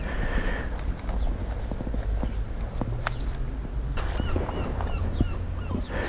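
Footsteps on a concrete path, irregular sharp steps over a steady low rumble of wind on the microphone.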